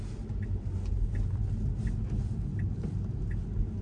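Cabin road noise of a Tesla electric car driving on a rain-wet road: a steady low tyre rumble with no engine note. Faint ticks repeat about every three-quarters of a second.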